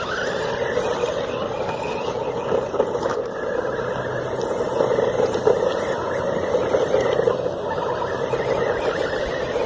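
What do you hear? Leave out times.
Small electric 1/12-scale two-wheel-drive RC truck's motor and gears whining as it drives over wet gravel, the pitch rising and falling with the throttle.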